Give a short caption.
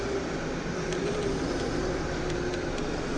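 JCB Fastrac tractor's diesel engine running steadily as it drives, heard from a camera fixed outside on the cab door glass, with a steady hum that wavers slightly in pitch over road and wind noise.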